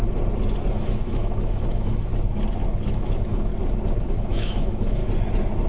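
Diesel engine of a crawler bulldozer running steadily, a low even drone with no change in speed.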